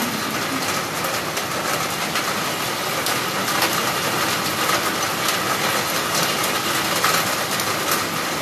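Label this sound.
rain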